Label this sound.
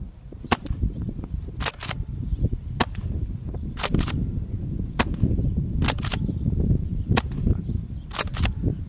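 airsoft shotgun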